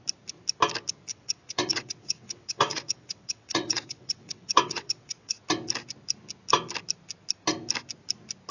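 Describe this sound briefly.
Mechanical clock movements ticking.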